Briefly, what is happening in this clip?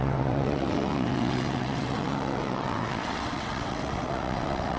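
Heavy diesel trucks and cars passing one after another on a wet road: engines running under a constant hiss of tyres on wet tarmac, swelling and fading with each pass.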